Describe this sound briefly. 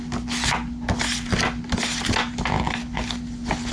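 Pages of a glossy paper booklet being handled and turned: a run of irregular paper rustles and crinkles.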